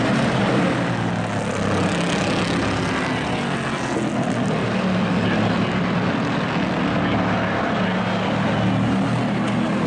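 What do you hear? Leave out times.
Several hobby-class race trucks' engines running at race speed on an oval, the pitch rising and falling as the trucks go round.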